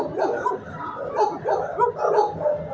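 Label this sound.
dogs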